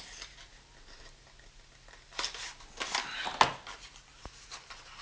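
Hands handling small plastic drone charger parts on a table: soft scattered rustling and scraping, with one sharp click about three and a half seconds in.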